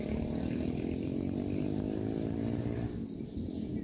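A motor vehicle's engine running past, its pitch rising slowly before it fades out about three seconds in, over a steady low rumble.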